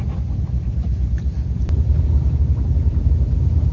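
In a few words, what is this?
rumble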